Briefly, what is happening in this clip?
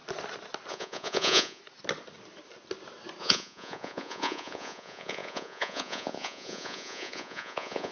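Cardboard retail box being opened and handled by hand: an irregular run of scrapes, taps and rustles as flaps and a cardboard insert are worked open, with sharper clicks now and then.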